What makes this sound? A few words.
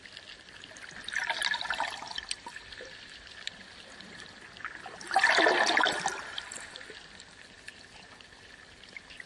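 aquarium water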